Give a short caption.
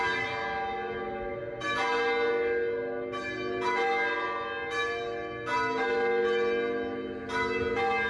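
Church bells ringing.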